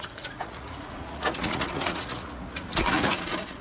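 Loaded metal hand truck rattling and clunking as it is wheeled through a shop doorway, with a couple of louder knocks, one about one and a half seconds in and one near three seconds.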